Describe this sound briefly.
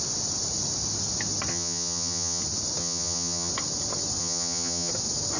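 Steady high-pitched chorus of insects, with a few faint short chirps or clicks over it.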